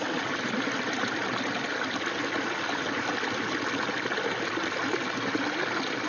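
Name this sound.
creek water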